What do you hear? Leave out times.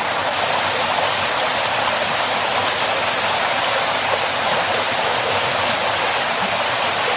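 Running water rushing steadily, as of a stream, with no breaks or separate events.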